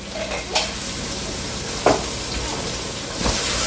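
Chopped onions, carrots, celery and tomato paste sizzling steadily in a Dutch oven as diced tomatoes go in and are stirred, with three short knocks of the can and a wooden spoon against the pot.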